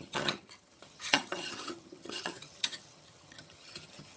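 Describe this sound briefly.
Wooden grinder parts knocked and rubbed against a wooden workbench.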